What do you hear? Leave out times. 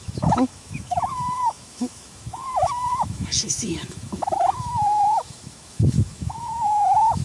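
Wild turkey hen giving her danger call.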